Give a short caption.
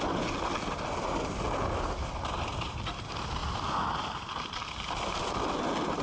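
Skis sliding down a groomed slope, the edges scraping the packed snow in swells that rise and fade with each turn, over a steady rush of wind on the microphone.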